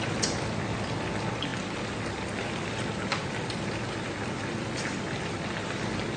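Dry pot of bullfrog sizzling steadily on a portable gas stove, with a few sharp crackles.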